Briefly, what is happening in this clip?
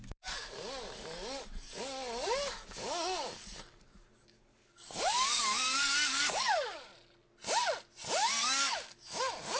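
Cordless impact wrench tightening suspension bolts at a rear wheel hub, run in a dozen or so short trigger pulls, each motor whine rising and falling in pitch.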